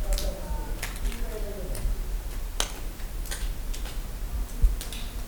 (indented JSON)
{
  "title": "Ku Dziurze valley, Dziura Cave, water drops",
  "date": "2011-09-05 18:02:00",
  "latitude": "49.27",
  "longitude": "19.94",
  "altitude": "1040",
  "timezone": "Europe/Warsaw"
}